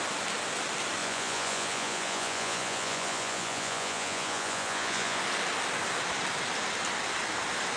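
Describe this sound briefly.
Heavy rain pouring down onto a flooded street, an even steady hiss mixed with the rush of floodwater.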